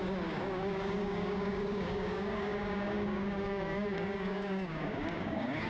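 TM 125cc two-stroke motocross engine held at high, steady revs off the start, with the engines of a pack of other dirt bikes around it. About four and a half seconds in its pitch drops and the other engines' rising and falling revs come through.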